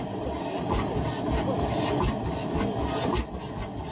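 Vintage tractor engine running at a slow, uneven idle, its exhaust beats coming as irregular knocks about twice a second.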